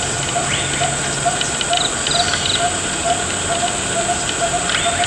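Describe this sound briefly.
Tropical forest ambience of insects and birds.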